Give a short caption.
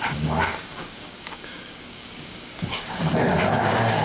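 Two canines growling during rough play.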